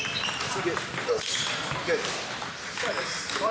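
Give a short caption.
Table tennis balls clicking off bats and tables in rallies, at this and neighbouring tables, amid the chatter of voices in the hall.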